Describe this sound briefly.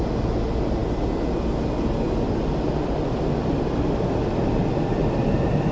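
Tokyo Metro Namboku Line electric train pulling out of an underground station: a steady running rumble.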